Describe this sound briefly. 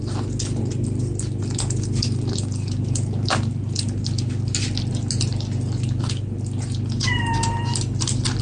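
Kittens eating wet cat food from plastic bowls: a steady run of small wet smacking and lapping clicks.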